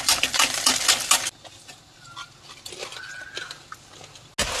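A quick run of sharp, hard taps and clicks, about eight in a second and a half, as grilled snail shells are handled and knocked with bamboo. Then near silence, with a few faint short high chirps.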